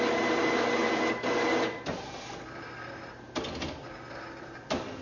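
Epson WorkForce WF-7710 inkjet printer's carriage motor running as the print head carriage travels along its rail to the cartridge-replacement position. It runs loudly with a steady high tone for about two seconds, then goes quieter, with two sharp clicks later on.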